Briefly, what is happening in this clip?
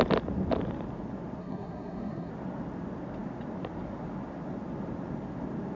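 Car driving along a city road, heard from inside the cabin: a steady engine and tyre rumble.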